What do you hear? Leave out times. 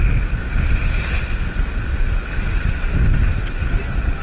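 Water rushing and splashing along the hull of a Contessa 32 sailing yacht as it heels through choppy water, with wind buffeting the microphone in surging gusts.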